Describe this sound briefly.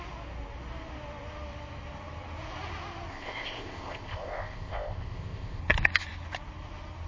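Quadcopter's brushless motors and propellers whining overhead on a 4S battery, the pitch rising and falling with the throttle.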